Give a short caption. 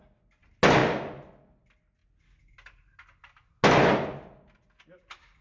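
HK G36 rifle fired in single shots.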